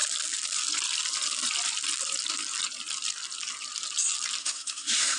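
Mutton pieces sizzling in hot ghee and freshly added water in a pan, a steady hiss that slowly fades, with a short high click about four seconds in.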